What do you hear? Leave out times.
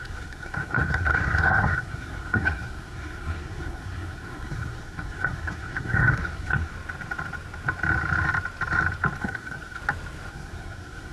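Sailing yacht under way: water and wind rushing past the hull, with irregular bursts of sharp clicking from a deck winch's ratchet as a crewman cranks it to trim a sheet.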